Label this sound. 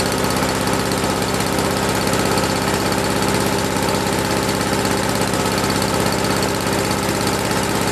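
lawn mower engine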